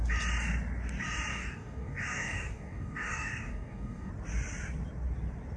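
A bird giving five harsh calls, about one a second, the last one fainter.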